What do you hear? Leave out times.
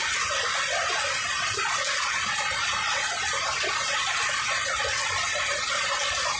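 Steady rain falling, an even hiss.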